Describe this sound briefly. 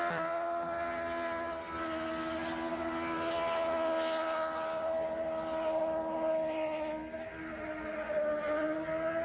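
Car engine held at high revs through a long, tyre-smoking burnout.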